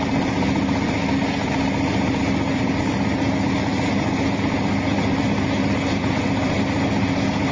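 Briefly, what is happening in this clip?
Mealworm separating machine running: its motor-driven vibrating sieve gives a steady mechanical hum with a constant low tone.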